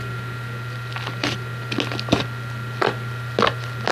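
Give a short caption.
Fluffy slime made with shaving cream being squeezed and kneaded by hand close to the microphone, giving irregular sticky pops and clicks as air pockets burst.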